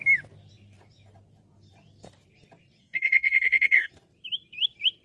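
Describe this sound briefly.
Common iora (cipoh) calling in bouts.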